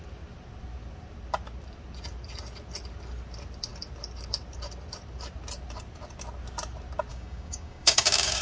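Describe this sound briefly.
Small screwdriver driving tiny screws back into a laptop's bottom cover: scattered light clicks and ticks of the driver and screws.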